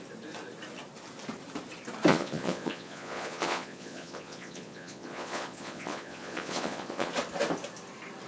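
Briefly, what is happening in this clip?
Paper ripping and rustling as a cat claws and bites at a paper roll, in several short rips.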